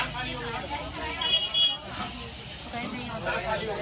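Indistinct voices talking over a steady low rumble of traffic, with a short high toot about one and a half seconds in.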